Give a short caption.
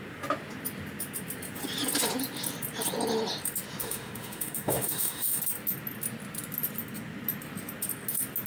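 Small metal wastegate parts clicking and clinking against each other as they are handled.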